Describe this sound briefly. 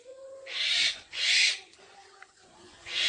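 Spoon stirring and scraping in a cooking pot, in short rasping strokes that come mostly in pairs, with a bird cooing faintly in the background.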